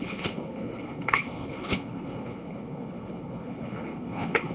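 Rolling pin being pushed over a sheet of ground meat on paper on a counter: quiet rolling and pressing, with three light knocks, about a second in, shortly after, and near the end.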